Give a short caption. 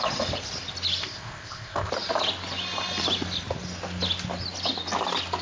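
Goat kids scuffling and butting heads, their hooves scuffing and knocking on the dirt, amid frequent short high bird chirps. A faint low steady hum runs underneath.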